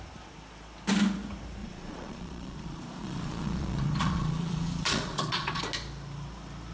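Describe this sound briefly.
Kitchen handling sounds.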